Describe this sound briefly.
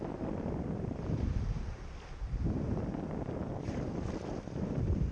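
Wind rumbling on the microphone, rising and falling in gusts, over sea water washing and lapping around a kayak.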